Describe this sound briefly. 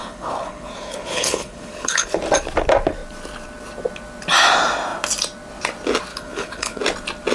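Close-up eating of hot instant ramyeon noodles and egg: small clicks of spoon and chopsticks against a stainless pan and bowl, chewing, and a few loud noodle slurps.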